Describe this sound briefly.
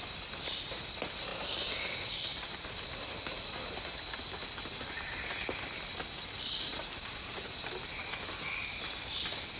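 Nighttime insect chorus of the Amazon rainforest: a steady high drone of several held tones, with scattered faint chirps and a few clicks.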